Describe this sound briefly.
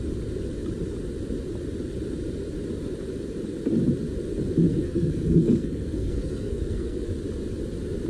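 A steady low rumble.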